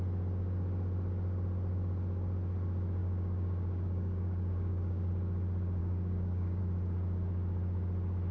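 Cessna 206H's six-cylinder Lycoming IO-540 engine and propeller running steadily at about 1800 RPM on both magnetos during a pre-flight run-up, heard from inside the cockpit.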